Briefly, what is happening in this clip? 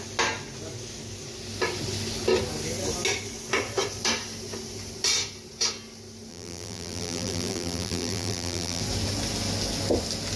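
Shredded beef for tantuni sizzling in oil in the well of a large steel pan, with a metal utensil scraping and clinking against the steel at irregular moments. A steady low hum runs underneath.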